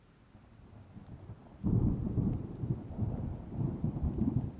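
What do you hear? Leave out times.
Thunderstorm: light rain hissing steadily.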